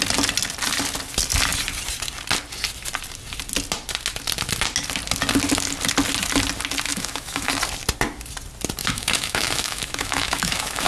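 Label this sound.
gym chalk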